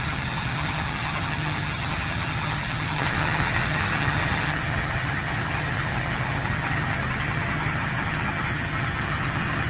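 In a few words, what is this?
boat engine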